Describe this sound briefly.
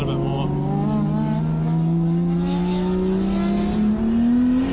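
Car engine heard from inside the cabin under hard acceleration.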